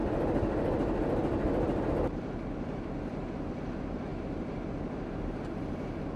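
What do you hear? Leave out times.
Steady rumble of an armoured military train.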